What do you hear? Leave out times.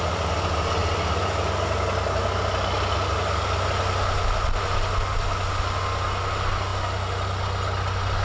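Diesel engine of heavy earthmoving equipment running steadily with a deep drone.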